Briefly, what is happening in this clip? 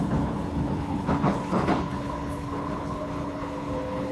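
Kawasaki C751B metro train heard from inside the car, pulling away and accelerating.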